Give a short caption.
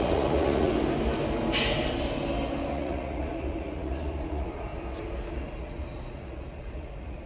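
A GE ET44AC diesel-electric freight locomotive passing close by.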